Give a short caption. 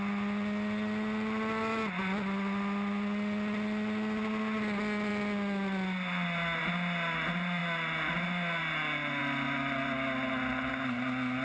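Yamaha YZ85 two-stroke single-cylinder engine in a Honda RS125 race bike, revving up hard through the gears with a sharp drop in pitch at each upshift.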